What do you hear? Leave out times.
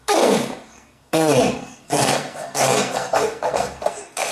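A baby's excited vocalising.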